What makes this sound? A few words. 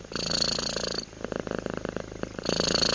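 cat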